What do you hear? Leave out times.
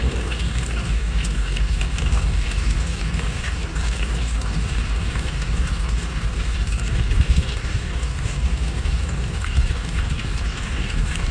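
Shallow water trickling and pouring through a small concrete culvert, in a steady flow with a few briefly louder splashes.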